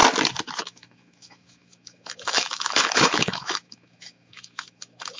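Foil wrappers of 2017 Panini Diamond Kings baseball card packs crinkling and tearing as they are opened, with cards being handled. It comes in bursts of rustling: the loudest right at the start, a quiet gap about a second in, another burst around the middle and a shorter one near the end.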